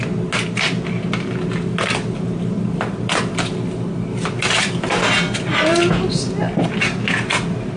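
A deck of divination cards being shuffled by hand: a run of irregular soft clicks and slaps as the cards are riffled and knocked together.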